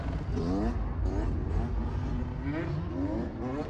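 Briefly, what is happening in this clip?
2019 Yamaha YZ125 two-stroke dirt bike engine under way, its pitch rising and falling as it revs through the gears.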